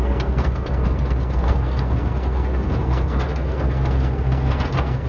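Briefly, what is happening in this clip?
Engine of an open-sided tourist truck running steadily while driving over a sandy track, with scattered knocks from the ride.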